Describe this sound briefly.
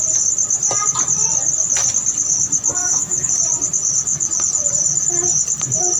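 Crickets chirping in a steady, high, evenly pulsing trill, with a few faint clicks and rustles of paper wrapping and ribbon being handled.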